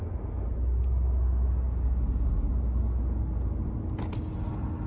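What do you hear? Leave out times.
2019 Audi RS3's turbocharged five-cylinder engine heard from inside the cabin, running through its Audi Sport exhaust with no particulate filter or secondary cat.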